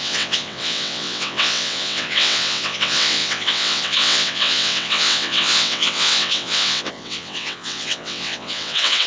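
Hand trigger spray bottle pumped again and again, each squeeze a click followed by a short hiss of water spray, about two a second. Near the end comes a quick run of clicks.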